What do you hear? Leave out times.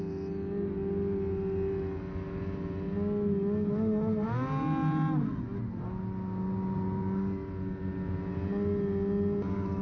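Ski-Doo Freeride snowmobile's two-stroke engine idling.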